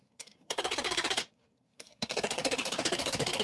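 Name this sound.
hammer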